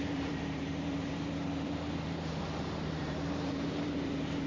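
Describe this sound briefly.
Plasser & Theurer heavy track maintenance machine working.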